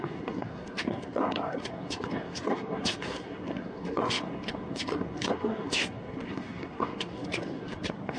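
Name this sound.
tennis ball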